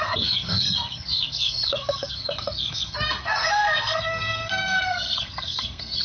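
Chicks peeping over and over in short, high, falling chirps, with lower, longer chicken calls at the start and in the middle. A few faint clicks of liquid soap being poured from a plastic bottle into a plastic measuring cup.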